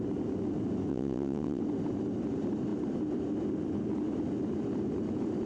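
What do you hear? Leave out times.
Boeing 737 turbofan engine and airflow heard inside the cabin beside the wing.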